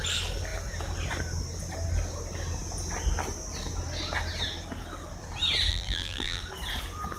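Birds chirping in short, falling calls, with a bunch of them about five and a half seconds in, over a steady high insect hum.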